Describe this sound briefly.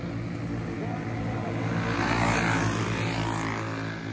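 Racing go-karts' small engines buzzing as they lap a dirt oval.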